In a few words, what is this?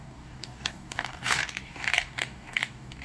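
blister pack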